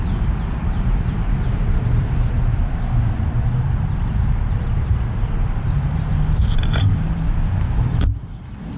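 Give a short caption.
Shovel blade heard up close, driven repeatedly into lawn soil and roots.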